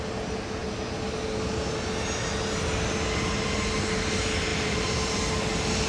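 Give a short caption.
Passenger aircraft engines running, growing steadily louder as the plane comes closer.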